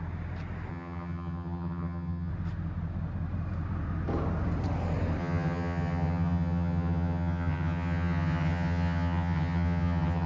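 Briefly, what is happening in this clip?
2018 Nissan Titan's 5.6-litre V8 through a factory true-dual exhaust with stock catalytic converters and a 14-inch Magnaflow muffler, heard at the tailpipe. It idles steadily.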